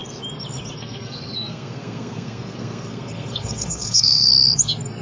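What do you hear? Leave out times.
Small birds chirping and tweeting in short, sweeping high calls over a steady low hum.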